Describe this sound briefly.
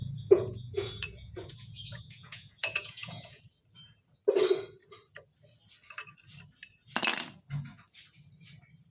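Scattered metallic clicks and clinks as a motorcycle's front brake caliper is handled and worked off the fork leg, with birds chirping faintly in the background.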